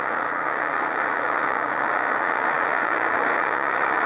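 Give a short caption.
Quad bike engine running steadily at cruising speed, mixed with even road and wind rush.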